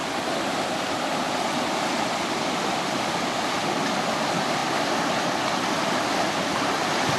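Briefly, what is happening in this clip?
Shallow river rushing over small rapids.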